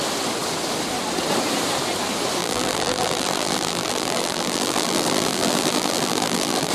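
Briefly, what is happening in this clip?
Canal water rushing through a partly opened sluice gate.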